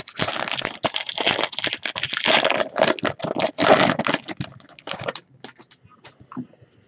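Wrapper of a 2019 Big League baseball card pack crinkling as it is handled and torn open, with the loudest tear about three and a half seconds in. A few lighter rustles follow as the cards are pulled out.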